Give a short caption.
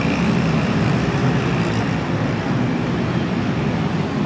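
Busy city road traffic: a steady mix of passing vehicle engines and tyre noise.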